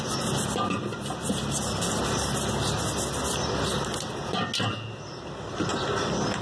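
Metal clanks and knocks as a car A/C compressor is handled and turned over inside a metal basin: a few scattered, sharp knocks over a steady background hiss.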